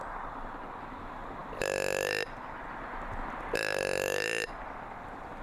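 Two short buck grunts blown on a whitetail deer grunt call, about two seconds apart, the second a little longer: calling to draw a buck in.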